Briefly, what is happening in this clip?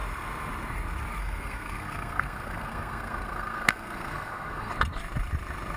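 Go-kart engine noise, a steady rasp with a wavering whine and a few sharp clicks.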